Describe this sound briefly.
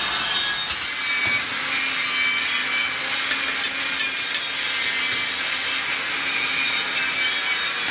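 Electric arc welding on a steel wheel-rim band: the arc gives a loud, steady crackle and sizzle.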